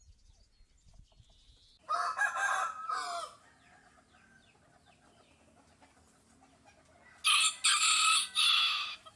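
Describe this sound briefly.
Chickens.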